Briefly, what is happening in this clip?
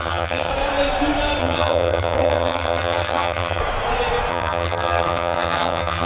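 A race announcer's voice over the track loudspeakers calling the finish of a turf horse race, with drawn-out, gliding words, over a steady low rumble of background noise.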